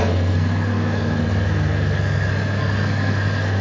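Freeway traffic with a heavy vehicle engine running steadily close by, giving a loud low hum. A brief hiss comes right at the start.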